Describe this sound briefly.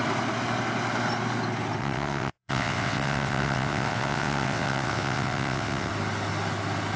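Komatsu D53P crawler bulldozer's diesel engine running steadily at work.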